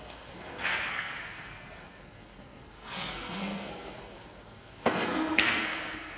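Carom billiards shot: the cue tip strikes the cue ball a little over four and a half seconds in, and the ball makes a sharp click on its next impact about half a second later. Two duller knocks come earlier.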